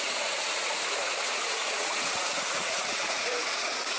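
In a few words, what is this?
waterfall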